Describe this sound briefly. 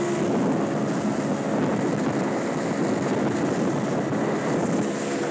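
A 60 hp Yamaha outboard motor running smoothly as the boat moves through chop, with wind rushing over the microphone.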